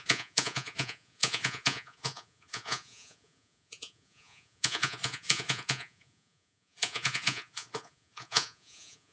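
Typing on a computer keyboard: three quick runs of keystrokes with short pauses between them as a password is entered twice, then a single click near the end.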